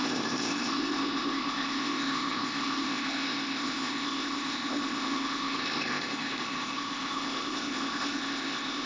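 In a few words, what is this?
hand mixer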